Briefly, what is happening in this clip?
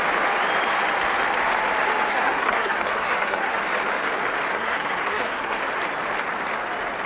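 Large stadium crowd cheering and applauding, a dense wash of clapping and voices that slowly dies down.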